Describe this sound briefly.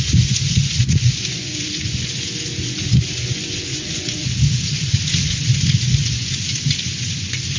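Strong wind gusting on an outdoor microphone in a tree, a steady rushing hiss over a low rumble.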